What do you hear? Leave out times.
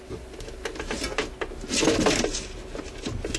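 Handling noise from a suitcase record player's turntable mechanism being set back into its case: scattered clicks, taps and knocks.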